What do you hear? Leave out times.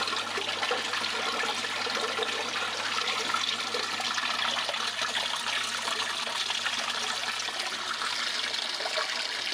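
Water running steadily across a DIY miller table, a thin sheet of water flowing down the mat and washing black sand off the deck.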